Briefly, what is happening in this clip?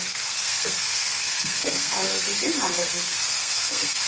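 Chopped tomatoes frying in oil in an iron kadhai, giving a steady sizzle while a steel ladle stirs them.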